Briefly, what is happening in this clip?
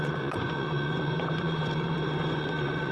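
The kinetic sculpture's motor hums steadily, its pitch stepping up several times as the machine is driven harder to raise the 'energy' of the tumbling pieces. Sharp clicks come at irregular moments as flying pieces strike the drum.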